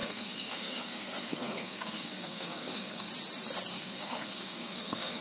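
Steady high-pitched chorus of insects trilling without a break, with a few faint clicks from hands working in the wooden hive box.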